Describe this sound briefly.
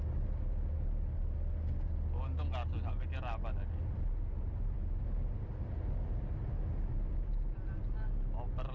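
In-cabin sound of a Suzuki Karimun Wagon R's 1.0-litre three-cylinder engine and tyres at highway speed: a loud, steady low drone and road rumble.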